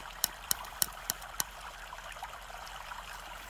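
Steady white noise playing in the background. A quick run of about seven sharp clicks, about three a second, stops a little under one and a half seconds in.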